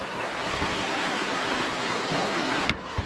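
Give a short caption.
Steady rushing of flowing stream water, a constant hiss-like roar, briefly cutting out a few times.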